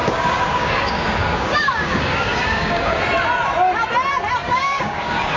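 A basketball bouncing on a hardwood court over the steady chatter of a crowd of spectators, with a few high-pitched sliding calls around the middle.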